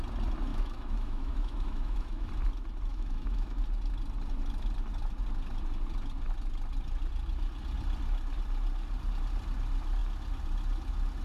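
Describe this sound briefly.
Piston engine of a single-engine light aircraft running steadily at low power while the plane rolls out and taxis, heard inside the cabin as a constant deep drone.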